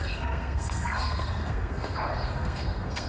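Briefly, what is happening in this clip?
Outdoor ambience: a steady low rumble.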